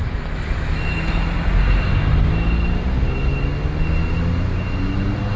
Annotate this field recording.
walking in the Street, Sony PCM D50 + Soundman OKM II